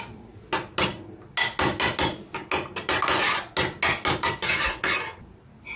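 Metal spoon stirring a thick yogurt and mayonnaise dip in a bowl, scraping and clinking against the bowl. After a few single taps, the stirring becomes a quick run of scrapes and clinks for about three and a half seconds, then stops.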